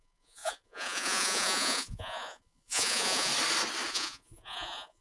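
A person blowing up a rubber balloon by mouth: two long, hissing breaths are blown into it, with shorter breaths taken in between.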